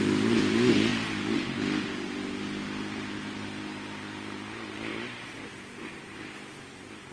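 Dirt bike engine revving, its pitch wavering early on, then fading steadily as it rides away.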